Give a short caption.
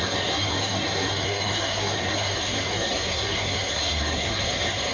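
Steady running noise of workshop machinery with a low electric-motor hum, with a few faint small clicks of the angle grinder being handled as its disc is fitted.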